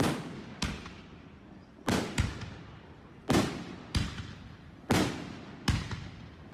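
2.5-inch 36-shot consumer fireworks cake firing its aerial shells: about nine sharp bangs, spaced half a second to a second and a half apart, each dying away before the next.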